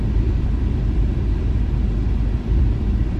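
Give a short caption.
Low road and engine rumble heard from inside a moving car.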